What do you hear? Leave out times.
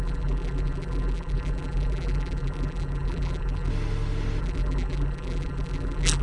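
A crane's engine idling steadily, a constant low hum heard from inside the operator's cab.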